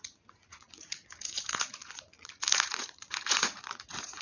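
Clear plastic sleeve around a CD jewel case crinkling and rustling as hands turn the case over, in irregular bursts with small clicks, loudest in the second half.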